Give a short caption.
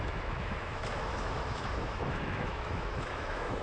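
Wind rushing over the microphone and tyre noise from a Varla Pegasus electric scooter riding fast downhill, with a thin high whine from its hub motors that comes and goes.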